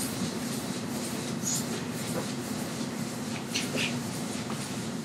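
Chalkboard eraser wiping across a blackboard in a few faint, short swishes, over a steady low hum.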